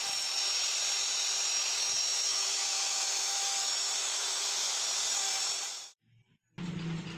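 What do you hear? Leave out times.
Hand-held electric plunge router running at speed, its bit cutting a carved flower pattern into a wooden board: a steady motor whine over the hiss of cutting.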